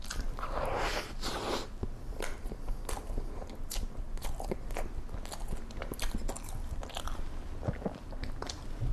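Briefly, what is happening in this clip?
Close-miked chewing of soft cream-filled castella sponge cake, with many wet mouth clicks and smacks throughout.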